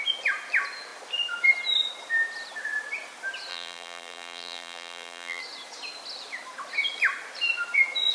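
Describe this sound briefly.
Birds singing and calling: many short whistles, chirps and sliding notes, busiest in two spells, over a faint steady hiss.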